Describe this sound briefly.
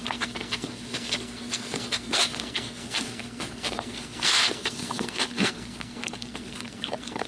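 A corgi foraging in a felt snuffle mat, crunching and chewing the dried treats it finds, with many quick crackles and clicks and a few longer sniffs with its nose in the mat.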